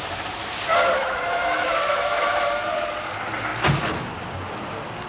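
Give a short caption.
Street traffic noise in the background.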